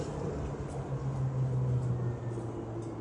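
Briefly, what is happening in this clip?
A car driving on a paved road, heard from inside the cabin: steady engine and road noise, with a few short horn toots along the way.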